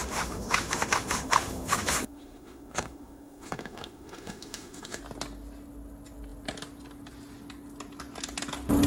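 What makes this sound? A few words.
kitchen utensils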